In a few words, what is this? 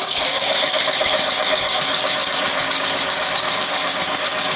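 sewing machine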